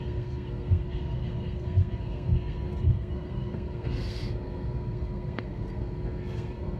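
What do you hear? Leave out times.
Cabin noise of an Airbus A321 taxiing: a steady low rumble with a constant hum.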